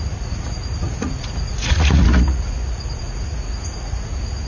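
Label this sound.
squirrel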